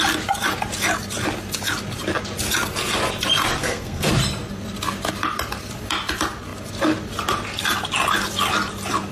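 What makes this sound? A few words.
ice chewing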